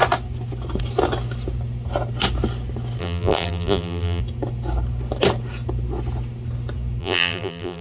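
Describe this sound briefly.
Sharp clicks and snaps as an old cowboy-boot welt is picked and peeled away, its chain-stitch threads catching and snapping.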